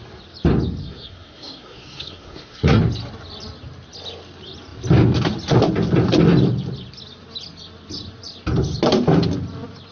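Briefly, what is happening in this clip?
Birch logs thrown down from a truck bed thudding and clattering onto the ground and onto each other, about a dozen irregular drops, some coming in quick clusters.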